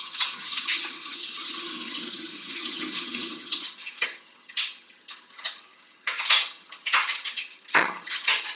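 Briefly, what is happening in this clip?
Water running from a tap into a sink.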